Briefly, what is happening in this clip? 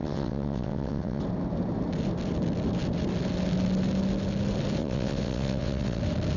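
Yamaha Tracer motorcycle riding at a steady speed: a constant engine hum under heavy wind rush over the camera's microphone, the engine note rising and falling slightly.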